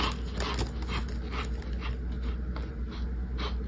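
Close-up crunching and chewing of a dry cornstarch chunk, a run of crisp crunches about three a second.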